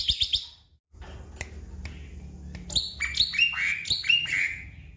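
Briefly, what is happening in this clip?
Black-winged myna singing.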